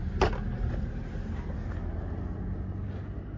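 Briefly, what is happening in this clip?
An engine running steadily with a low hum that slowly fades away.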